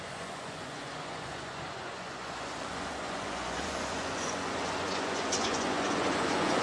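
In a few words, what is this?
tractor engine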